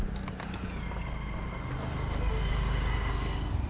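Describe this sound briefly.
Clicks and knocks of a Honda Civic's driver door as the driver opens it and gets out.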